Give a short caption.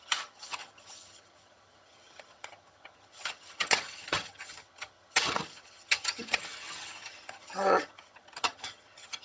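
Plastic and metal parts of a Sky+ HD receiver's hard-drive bracket being handled and fitted. Scattered clicks, taps and scrapes come at irregular moments.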